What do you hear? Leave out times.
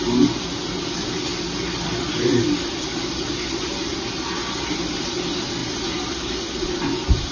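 Shower running steadily behind a glass door, an even hiss of falling water in a small tiled room, with a couple of dull thumps.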